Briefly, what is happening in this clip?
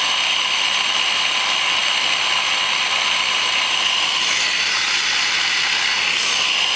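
Surface-drive mud motors running steadily at high speed: a dense, even engine sound with several steady tones.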